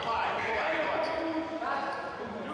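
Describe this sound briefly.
Futsal ball being kicked and bouncing on a sports-hall floor, with players' and coaches' shouts echoing in the hall.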